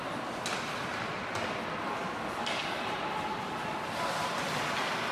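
Ice hockey game play on the rink: a steady wash of arena noise with three sharp clacks, about a second apart.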